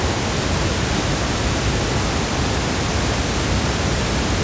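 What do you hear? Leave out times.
Steady, even hiss of background noise, with no distinct snore or snort standing out above it.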